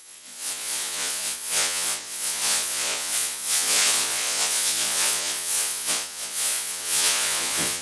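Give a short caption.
A shiny quilted jacket being torn apart by hand.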